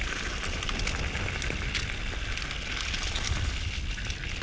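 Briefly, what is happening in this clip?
Electric mountain bike descending a rocky singletrack: tyres crunching and crackling over loose stones and leaves, with the bike rattling and clicking over the bumps.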